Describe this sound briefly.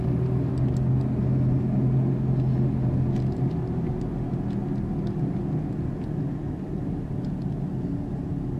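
Car cabin noise while driving.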